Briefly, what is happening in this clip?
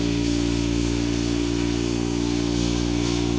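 A machine's steady hum, holding one pitch.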